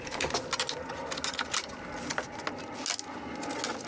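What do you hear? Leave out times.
Hands working with cable and small hand tools: irregular sharp clicks and light metallic clatter.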